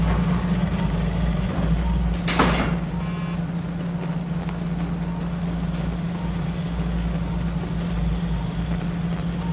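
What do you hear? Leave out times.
Steady low mechanical hum of a motorised arthroscopic shaver running while it debrides tissue inside the shoulder joint.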